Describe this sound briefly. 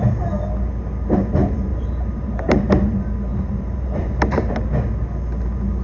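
Electric train heard from inside the cab running at low speed: a steady low rumble of wheels on rail.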